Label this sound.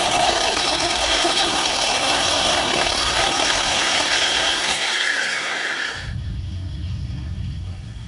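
reciprocating saw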